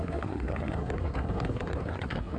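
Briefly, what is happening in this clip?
Wind rushing over the microphone of a moving motorcycle, with engine and road noise underneath: a steady, dense rumble.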